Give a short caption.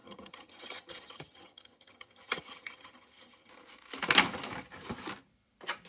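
Clear plastic blister-tray packaging of a trading-card box crackling and clicking as it is handled and pulled apart, in irregular bursts.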